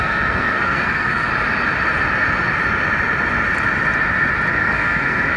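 OO gauge model diesel locomotive hauling a rake of coal hopper wagons along the layout's track, giving a steady running and rolling noise.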